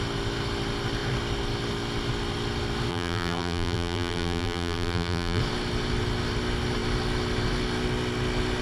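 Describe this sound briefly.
AJS Tempest Scrambler's small single-cylinder engine running steadily under way, its ignition timing set half advanced, with wind noise over the microphone.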